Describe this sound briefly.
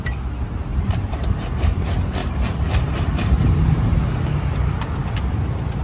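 Light metallic clinks and taps of stainless espresso tools (portafilter and dosing cup) being handled against the bar mat and counter.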